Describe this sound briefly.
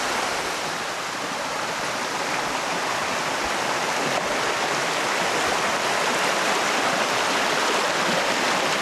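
Shallow forest stream flowing over rocks and small cascades.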